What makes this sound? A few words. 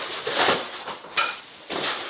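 cardboard box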